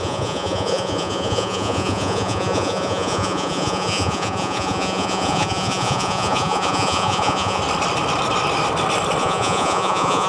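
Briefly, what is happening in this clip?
Miniature live-steam garden railway locomotive running past with its train of coaches: a steady hiss and mechanical rattle of the engine and wheels on the track that grows louder as it comes close.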